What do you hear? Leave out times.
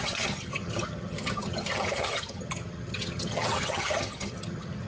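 Top-loading washing machine agitating its load.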